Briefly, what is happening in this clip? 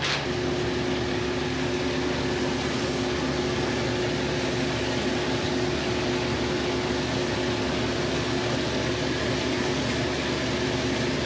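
Steady mechanical hum of machinery running, with a few steady tones over a noisy rush.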